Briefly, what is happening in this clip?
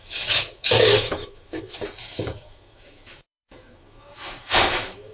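A few brief knocks and clatters of cookware being handled.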